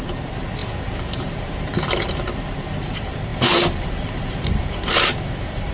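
Large silk hand fan with wooden ribs flicked shut with a snap of the wrist, the ribs and silk sweeping together in a sharp rustling clatter. Two quick bursts about a second and a half apart, the first louder.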